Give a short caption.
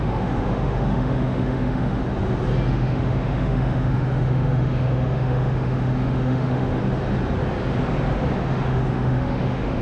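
An engine idling with a steady low hum of constant pitch, most likely a train standing in the station.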